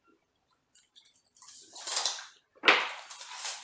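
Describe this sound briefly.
Loose vinyl floor planks being handled, scraping and sliding against each other and the floor in three short noisy bursts.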